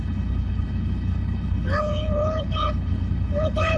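A steady low rumble, with a high, drawn-out voice-like call lasting about a second from about two seconds in, and shorter ones near the end.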